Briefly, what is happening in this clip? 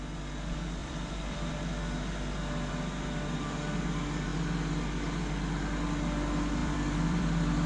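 Kubota B2650 compact tractor's three-cylinder diesel engine running steadily as the tractor drives up and approaches, growing gradually louder as it comes close.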